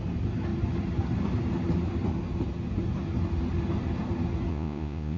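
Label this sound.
train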